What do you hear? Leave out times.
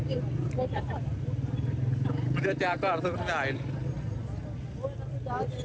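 Steady low drone of a motor vehicle engine running close by amid street traffic.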